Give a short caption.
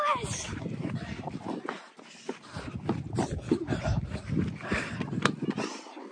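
Rustling and handling noise from a phone camera carried on the move, with wind on the microphone.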